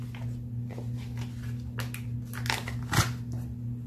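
Hands handling planner stickers and tweezers over a paper page: a few soft clicks and paper rustles, the clearest about three seconds in, over a steady low hum.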